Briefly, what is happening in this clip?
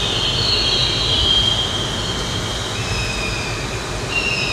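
Installation soundscape: a steady low rumble and hiss with shifting, blocky high whistling tones that step in pitch and come and go.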